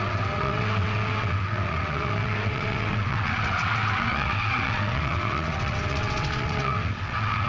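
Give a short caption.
BMW M60B40 4.0-litre V8 in an E30 Touring, through a homemade stainless-steel exhaust, revving up and down over and over while the car drifts, with tyres squealing and skidding, heard from inside the stripped cabin.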